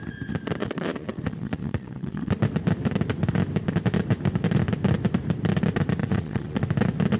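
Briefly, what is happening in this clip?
Fireworks display: rapid bangs and crackling.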